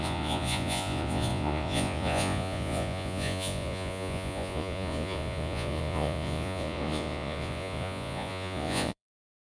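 Komatsu D85ESS-2 bulldozer's diesel engine running steadily, with scattered clanks and rattles over it. It cuts off suddenly a second before the end.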